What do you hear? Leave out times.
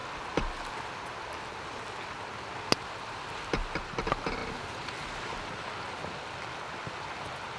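Steady rushing of a mountain torrent.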